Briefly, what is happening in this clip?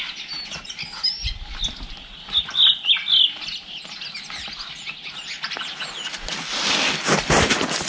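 Many small forest birds chirping and trilling on all sides.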